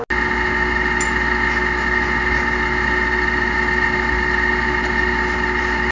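A steady machine hum with several even, high tones over a low rumble. It starts suddenly just after a brief dropout and cuts off suddenly at the end.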